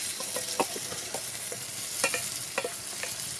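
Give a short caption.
Mushroom and tomato stew frying in a pan over a campfire.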